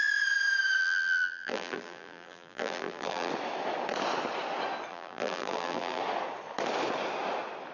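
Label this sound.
firework cake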